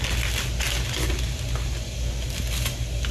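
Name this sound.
plastic bag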